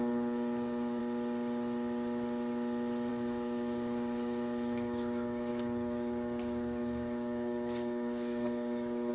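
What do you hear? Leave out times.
Electric pottery wheel's motor humming steadily as the wheel spins.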